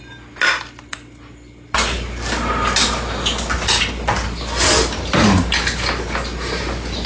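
A single sharp metal clink just under half a second in, then, from about one and a half seconds in, the light clatter of cutlery against stainless steel bowls as people eat noodles at a table.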